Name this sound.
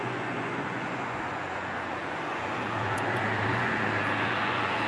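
jet airliner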